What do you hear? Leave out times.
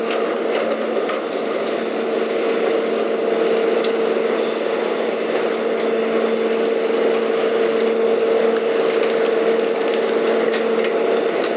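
Leach 2R-II rear-loader garbage truck running with a steady drone from its engine and hydraulics while a steel half-yard container of demolition waste is tipped into the hopper.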